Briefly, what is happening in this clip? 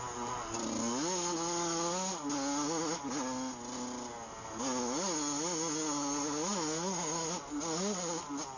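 Yamaha YZ 125 two-stroke dirt bike engine revving up and down while riding, its pitch climbing repeatedly through the gears.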